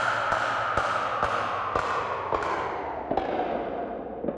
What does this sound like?
Creative Tempo Clock
clock, clockwork, creative, experimental, metronome, tempo, tick, tock